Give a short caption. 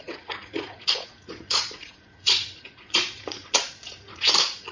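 Close-miked mukbang eating sounds.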